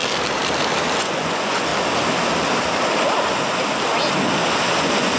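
Steady wash of ocean surf breaking on the beach, an even rushing noise with no breaks.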